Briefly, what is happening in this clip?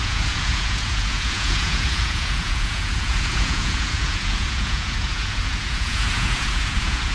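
Steady rushing noise with a low rumble underneath, picked up by a camcorder microphone outdoors, with no distinct events.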